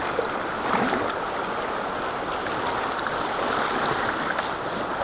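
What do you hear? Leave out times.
Fast river water rushing and slapping against the hull of a small paddle boat.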